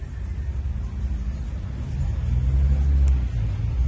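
Low rumble of a road vehicle's engine close by, swelling about halfway through.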